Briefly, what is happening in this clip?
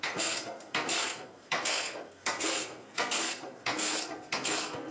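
Self-drilling hex-head screw being driven by hand with a long-shafted driver through a wooden block into the steel fuel-tank support shelf.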